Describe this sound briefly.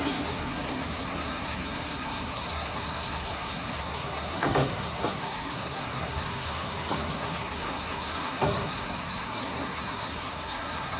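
John Deere 850K crawler dozer's diesel engine idling steadily, with a fast light ticking over the hum. A few sharp knocks and clunks break in.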